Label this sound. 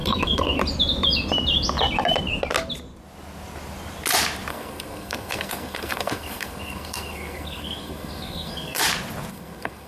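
air rifle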